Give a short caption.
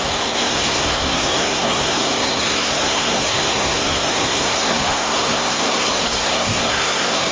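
An aluminium-profile CNC drilling and milling machine running, with a steady loud hiss and a faint steady high tone.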